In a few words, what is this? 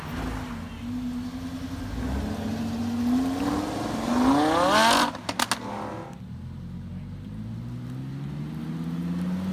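car engine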